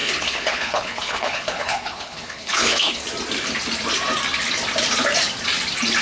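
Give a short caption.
Kitchen mixer tap running.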